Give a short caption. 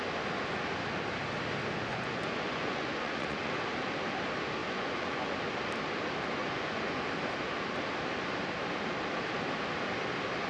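Niagara Falls: a huge volume of water plunging into mist, heard close up as a loud, steady, unbroken rush of noise.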